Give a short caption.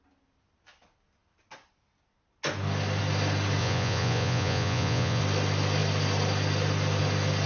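A few sharp clicks of the lathe's levers and handles being set.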